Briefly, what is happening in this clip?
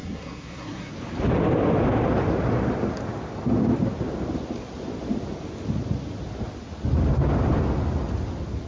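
Thunder rolling during a thunderstorm.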